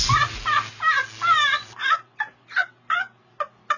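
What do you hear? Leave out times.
Loud, high-pitched cackling laughter in rapid bursts that slow to a few separate cackles.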